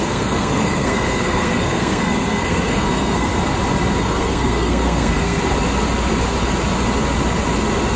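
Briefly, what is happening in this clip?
Pittsburgh light rail car running through a subway tunnel, heard from inside at the front: a steady rumble of wheels on rail with a faint, steady high whine.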